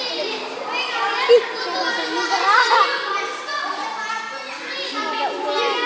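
Children's voices talking and calling out over one another.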